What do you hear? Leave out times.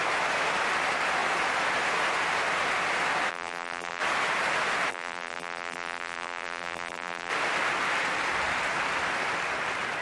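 Concert hall audience applauding steadily.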